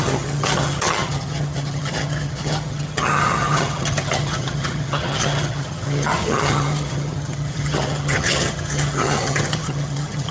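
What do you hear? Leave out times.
Irregular rustling and crackling as bromeliads are handled and pressed into a bin of loose sphagnum moss, over a steady low hum.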